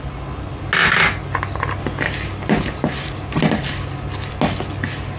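Chopped onion tipped into a bowl of thick batter with a brief rustling clatter about half a second in. Then a spatula stirs it in, knocking sharply against the bowl several times about a second apart.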